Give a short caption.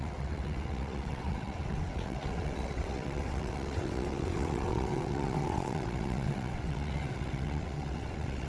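Diesel engines of heavy construction machinery running steadily, with a hydraulic excavator working in the foreground and road traffic passing.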